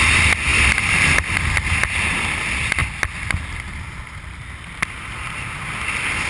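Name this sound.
wind noise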